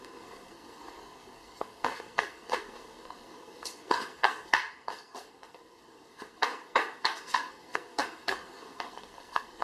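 Arthurian tarot deck being shuffled and handled: sharp card taps and clicks coming in quick runs, with short pauses between.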